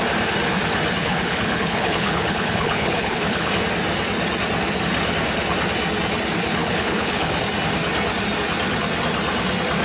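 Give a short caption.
Sawmill saw running loud and steady while cutting a teak log.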